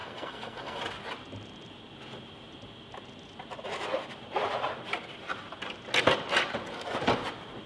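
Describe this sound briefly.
3D-printed plastic wing sections clicking, rattling and knocking as they are slid along a carbon spar tube and set down on a table.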